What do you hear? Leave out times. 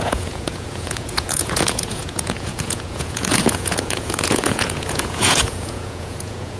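Crinkling and rustling of a plastic or paper packet being handled, in three short bouts.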